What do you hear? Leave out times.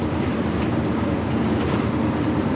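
Diesel engine and road noise of a moving route bus, heard from inside the passenger cabin: a steady low drone over a continuous rumble.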